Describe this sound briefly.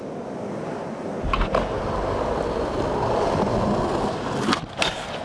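Skateboard wheels rolling on concrete, with several sharp clacks of the board popping and landing and a slide along a metal stair handrail.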